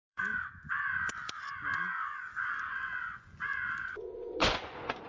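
Crows cawing loudly for about four seconds, then a single loud shotgun shot about four and a half seconds in.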